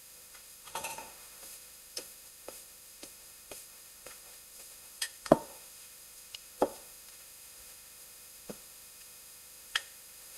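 Cutlery and dishes clinking on a table during a meal: scattered light clicks, with two sharper knocks a little past halfway and a couple of fainter ones near the end.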